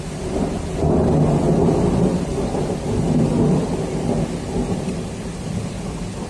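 Thunder rumbling: a low rumble swells, breaks into a louder peal about half a second in, then rolls on and slowly fades.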